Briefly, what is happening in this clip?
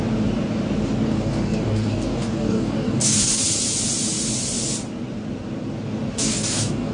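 Gravity-feed paint spray gun hissing with compressed air.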